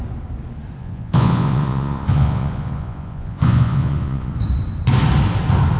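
A volleyball rally: about five sharp slaps of hands on the ball, spaced roughly a second apart, each echoing in a large sports hall.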